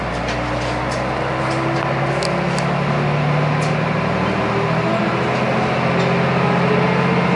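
Diesel railcar engine pulling away from a station, its pitch rising slowly as the train gathers speed, with a few sharp clicks over the steady running.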